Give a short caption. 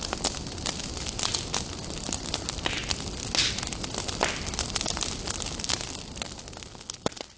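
Fire burning.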